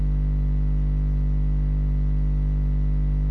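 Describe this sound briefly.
Steady electrical mains hum, a low drone with overtones, unchanging throughout and with no voice or other sound over it.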